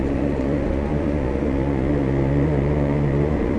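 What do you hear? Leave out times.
Diesel engines of a Komatsu PC200 excavator and a concrete mixer truck running in a steady drone, the excavator working its boom and arm.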